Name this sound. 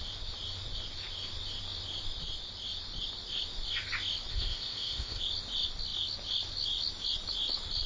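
insects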